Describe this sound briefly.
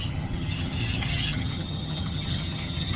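Toy remote-control cement mixer truck driving across a foam mat: its small electric motor and gears whir over a low rumble.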